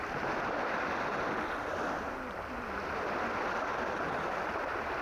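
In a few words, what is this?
wind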